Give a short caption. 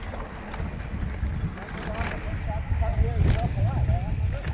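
Mountain bike riding down a dirt trail: tyres rolling over dirt and rocks with frequent knocks and rattles from the bike, and wind on the microphone.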